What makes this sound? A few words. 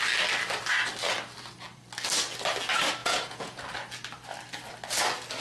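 balloon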